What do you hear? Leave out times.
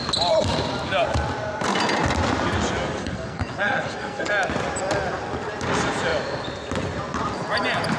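A basketball bouncing on a hardwood court in a large empty arena, with short squeaks and a few louder hits.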